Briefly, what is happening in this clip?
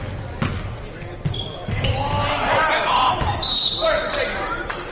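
A basketball bouncing on a hardwood gym floor during play, with players' and spectators' voices calling out over it, echoing in a large hall.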